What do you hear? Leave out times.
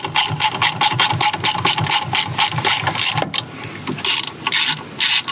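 Hand ratchet wrench clicking as a fastener is worked loose: a run of quick, even clicks.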